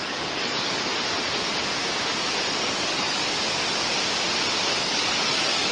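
Loud, steady rushing of a small waterfall pouring into a river.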